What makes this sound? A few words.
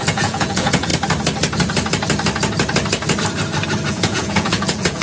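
power hammer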